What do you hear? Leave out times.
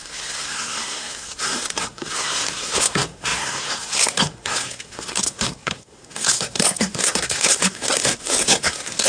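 Hands kneading and pressing slime.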